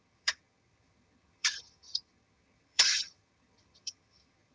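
A handful of short clicks and slaps from a color guard rifle being released and caught in the hands during a spin phrase, the strongest about three seconds in.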